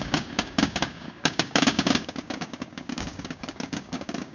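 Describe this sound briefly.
Fireworks display.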